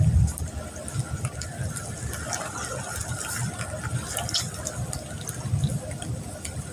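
Wet tidal mudflat ambience: scattered small clicks and pops, with low wind rumble on the microphone, strongest at the very start.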